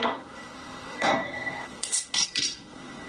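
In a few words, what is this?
food preparation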